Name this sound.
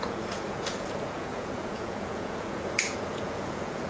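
room tone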